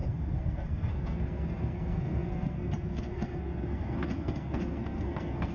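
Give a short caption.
Class 37 diesel locomotive's English Electric V12 engine running as the locomotive moves along the line, a steady low rumble with a held tone that changes pitch.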